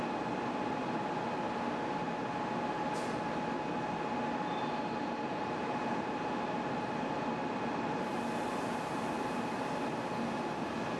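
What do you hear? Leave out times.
Kyushu Shinkansen 800 series electric train pulling into a station platform, its running noise a steady, dense rumble and rush that grows brighter as it comes close and the cars roll slowly past.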